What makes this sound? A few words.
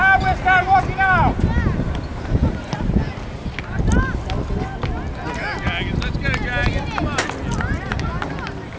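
crowd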